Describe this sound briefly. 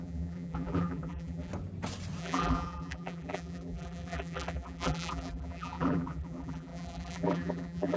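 Kitchen knives cutting through watermelon rind and the fruit and halves being handled on stainless steel trays: irregular knocks, scrapes and metal clinks, with a few sharp louder strikes.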